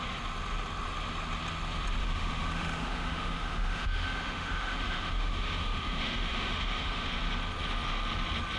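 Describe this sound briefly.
Vespa scooter engines running on the move, heard from a riding scooter with steady wind rumble on the microphone.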